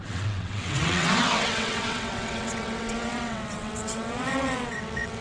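DJI Mavic Air 2 drone spinning up its propellers and lifting off: a rush of air at the start, then a motor whine that rises in pitch about a second in, holds steady, and climbs again briefly near the end. A few short high beeps come near the end.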